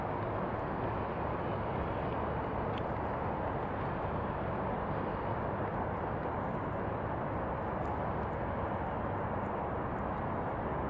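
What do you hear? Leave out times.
Boeing 737-800's CFM56-7B jet engines running at low taxi thrust, a steady, even rush of jet noise.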